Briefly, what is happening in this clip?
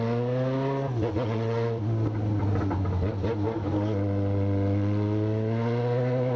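Yamaha XJ6's inline-four, fitted with a straight-through 4-into-1 aftermarket exhaust, pulling through the gears at moderate road speed, heard from the rider's seat. The engine note climbs steadily in pitch.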